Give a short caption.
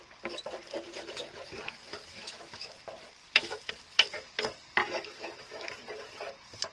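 Wooden spoon knocking and scraping in an iron skillet as frying eggs are broken up and stirred, with a faint sizzle of frying underneath.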